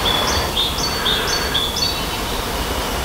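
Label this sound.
blowing on fire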